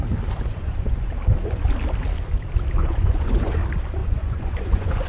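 Wind rumbling on the action-camera microphone over the steady wash of a shallow river around a kayak.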